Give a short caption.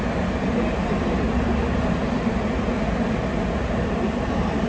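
Sapporo Subway Tōhō Line rubber-tyred train running at speed through the tunnel, heard from inside the car: a steady rumble with a low hum and no change in loudness.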